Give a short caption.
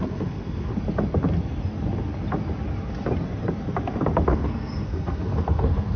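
Steady low rumble of a small vehicle driving over wooden boardwalk planks, heard from inside its cab.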